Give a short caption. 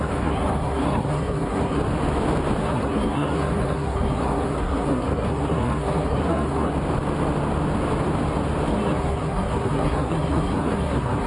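A 50cc moped engine runs steadily at cruising speed, an even drone that holds pitch throughout. It sits under loud wind and road noise on a bike-mounted microphone.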